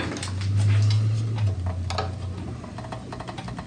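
Light metallic clicks and ticks from a screwdriver and hands working a drive belt onto a small air compressor's pulley, over a low steady hum that swells briefly about half a second in.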